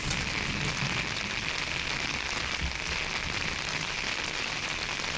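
Heavy rain falling steadily, heard from under an umbrella held overhead.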